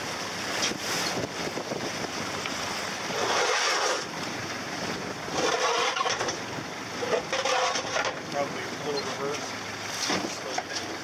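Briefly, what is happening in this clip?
Wind rushing over the microphone and the hum of a small boat's engine on open water, with indistinct crew voices in several short swells.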